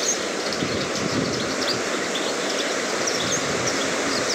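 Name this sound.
jet airliner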